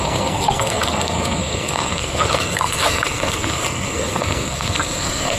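Watermelon juice being ladled from a hollowed-out watermelon and poured into a paper cup: a faint pouring trickle with scattered light taps of the metal spoon.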